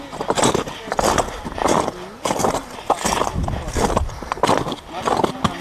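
Footsteps of hikers walking on glacier ice, a steady crunching step about every two-thirds of a second.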